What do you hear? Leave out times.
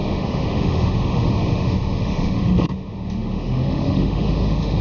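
Engine and road noise heard inside a moving bus: a steady low rumble with hiss.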